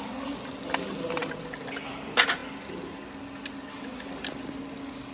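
Automatic jar capping and foil sealing line running with a steady hum, with a few sharp clicks and knocks from the plastic jars of metal nuts moving along its stainless-steel conveyors; the loudest knock comes about two seconds in.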